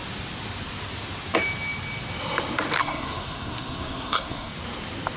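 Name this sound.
pliers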